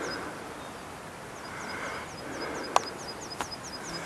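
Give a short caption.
An insect stridulating.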